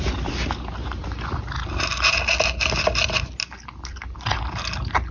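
Cat crunching dry kibble, chewing in bursts with short pauses between mouthfuls.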